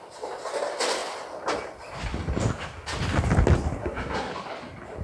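Bowling-centre sounds: scattered light knocks and clacks, and a low rumble that builds to a peak about three and a half seconds in and then fades.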